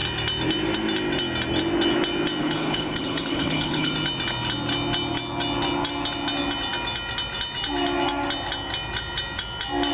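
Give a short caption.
Railroad grade-crossing bell ringing rapidly and steadily.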